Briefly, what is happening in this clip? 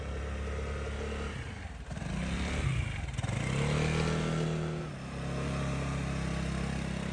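Vespa scooter engine running with a steady low rumble.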